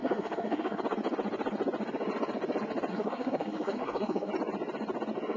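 Bachmann Shay model locomotive and its train running past on garden railroad track, a fast steady clatter from the running gear and wheels, easing slightly near the end as the caboose goes by.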